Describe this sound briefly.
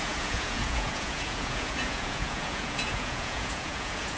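Steady rain falling, an even hiss with scattered sharp drip ticks.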